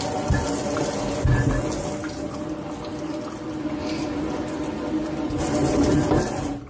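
Kitchen faucet running water into a leather cowboy boot, with a few thumps along the way; the water shuts off about six and a half seconds in.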